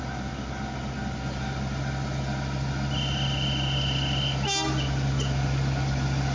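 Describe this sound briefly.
A loaded sugarcane train on a narrow-gauge sugar railway crossing a road.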